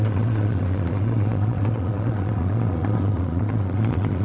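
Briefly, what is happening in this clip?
Rice combine harvester's engine running steadily with a loud low drone and a few steady overtones as the machine travels slowly along a narrow dirt track.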